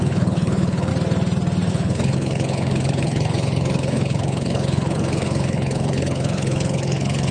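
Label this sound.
boat engine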